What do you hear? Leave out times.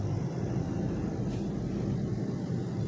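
Shantui SE135 hydraulic excavator's diesel engine running steadily close by.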